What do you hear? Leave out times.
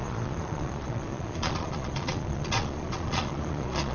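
Light metallic clicks and clinks from hands working on a motorcycle's parts.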